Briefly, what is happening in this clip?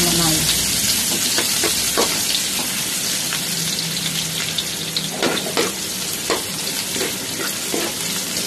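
Chopped garlic sizzling in hot oil in a wok, stirred with a metal spatula that scrapes and clicks against the pan now and then.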